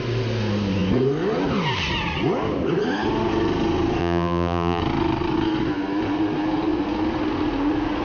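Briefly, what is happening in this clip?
Mercedes Formula 1 car's 1.6-litre V6 turbo hybrid engine under power while it spins donuts with the rear tyres spinning.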